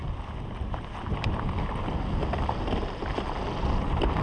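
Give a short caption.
Wind buffeting the microphone of a rider-mounted camera on a mountain bike going downhill, over the rumble and rattle of knobby tyres on a bumpy grass and dirt trail.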